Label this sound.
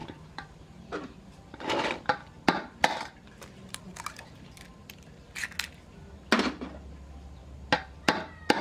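cleaver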